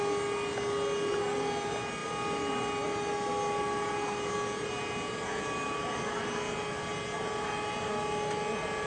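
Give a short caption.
Steady electric hum with several held tones from an aerial work lift's motor as the platform moves.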